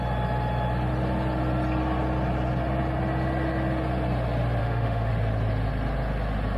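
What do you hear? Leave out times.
Branson tractor's diesel engine running steadily while its front loader bucket pushes dirt, the engine note shifting slightly as it works.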